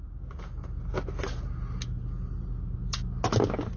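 A knife cutting the tape seal on a cardboard box, and the cardboard being handled: a scatter of short scratchy scrapes and clicks, with a louder crackling cluster about three and a half seconds in. A steady low hum runs underneath.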